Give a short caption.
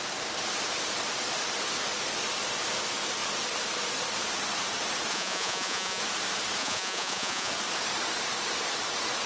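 Steady rush of a waterfall and of water cascading over rocks in a mountain stream.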